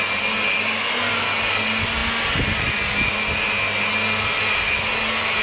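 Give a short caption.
Electric rotary polisher running steadily at speed with a high whine, its foam pad buffing polish into car paint.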